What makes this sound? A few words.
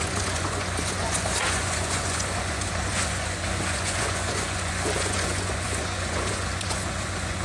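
tractor engine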